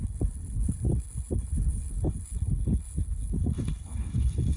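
Wind buffeting the microphone, a steady low rumble with irregular soft rustles, and a short laugh right at the end.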